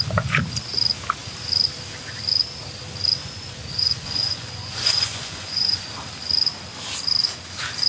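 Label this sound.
insect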